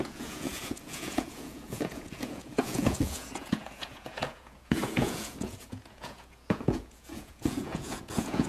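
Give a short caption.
Irregular knocks, clicks and crinkling from cardboard hobby boxes and their plastic wrap being handled, with some indistinct low talk.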